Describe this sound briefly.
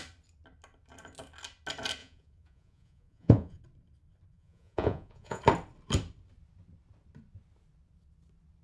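Small metal parts clinking and tapping on a plywood board: bolts being fitted and turned with a hex key, with scattered knocks of metal and wood being handled. The clicks come irregularly, several with a bright metallic ring.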